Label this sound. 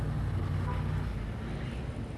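vehicle engine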